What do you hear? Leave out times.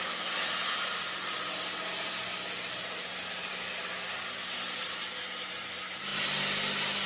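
Large diamond circular saw blades of a stone block cutter grinding through a stone block under a water spray: a steady hissing grind over a constant motor hum.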